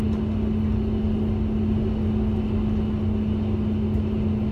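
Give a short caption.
Diesel passenger train running at speed, heard from inside the carriage: a steady drone and hum with the rumble of the wheels on the track.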